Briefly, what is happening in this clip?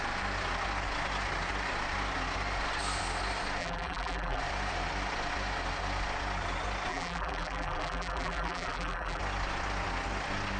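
Heavy-haul semi truck's diesel engine running steadily as it pulls a wind turbine tower section.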